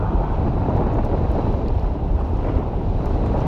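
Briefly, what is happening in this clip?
Steady wind rush buffeting an action camera's microphone while sliding downhill at speed on snow.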